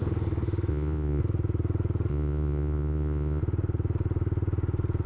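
Yamaha MT-15's 155 cc single-cylinder engine running steadily in fourth gear at low road speed. Its exhaust pulses form an even thrum that holds one pitch, with no revving.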